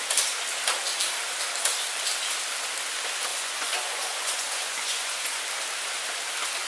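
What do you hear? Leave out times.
Steady rain on a window pane: an even hiss with frequent, irregular sharp taps of single drops striking the glass.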